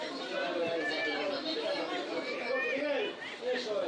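Several people talking over one another in an open-air setting, with no single voice clear enough to make out.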